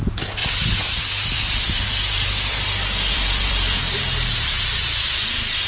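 Paint spray gun spraying: a short burst, then one steady hiss of nearly six seconds that cuts off suddenly, over a low rumble.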